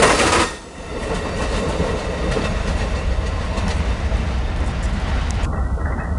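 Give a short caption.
Amtrak passenger train's wheels pounding across a double diamond rail crossing.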